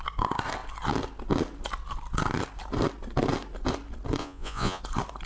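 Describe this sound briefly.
Hard, frosted ice bitten and chewed close to a clip-on microphone.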